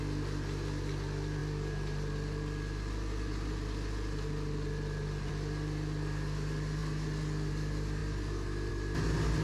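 Homemade 3-liter turbocharged sheet-metal engine idling steadily while its fuel-management baseline is being set, with a thin steady whine above the idle. Near the end it gets louder and rougher.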